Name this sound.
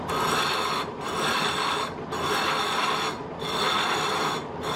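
wood lathe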